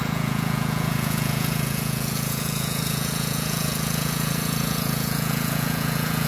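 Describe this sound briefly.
Cub Cadet CC30H rear-engine riding mower running steadily with its blades engaged while it drives over leaves, picking them up into the rear bagger.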